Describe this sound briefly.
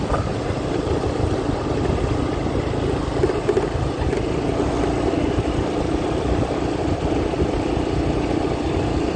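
Small motorbike engine running steadily while being ridden at low speed, with a steady hum and a low rumble.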